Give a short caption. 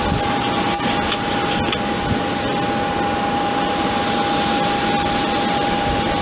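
Business jet's turbofan engines running on the runway.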